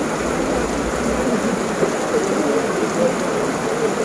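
Heavy rain falling steadily.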